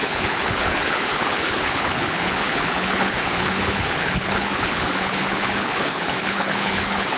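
Floodwater rushing steadily over a road edge and cascading down a gravel shoulder into shallow water. A faint low hum comes and goes in short spells from about two seconds in.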